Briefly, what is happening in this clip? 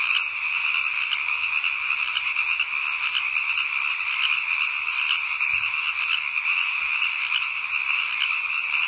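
A dense chorus of frogs calling, many fast pulsing calls overlapping into one steady, unchanging sound.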